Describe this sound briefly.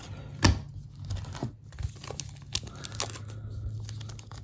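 Trading-card pack wrapper being handled: soft crinkling with scattered sharp crackles.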